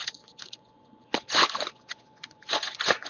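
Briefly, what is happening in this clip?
Trading-card packaging crinkling and crunching as it is handled, in several bursts.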